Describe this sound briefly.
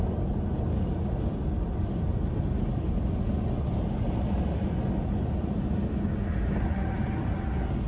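Steady road noise of a car driving on a highway: a continuous low rumble of tyres and wind that holds even throughout.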